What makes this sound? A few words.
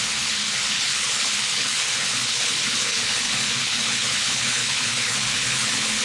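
model train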